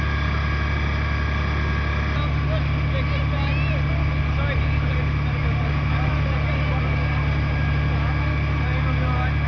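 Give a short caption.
Diesel engine of a fire appliance running steadily at constant speed, a low hum.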